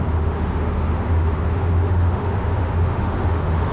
Berliner Vorstadt, Potsdam, Deutschland - Garage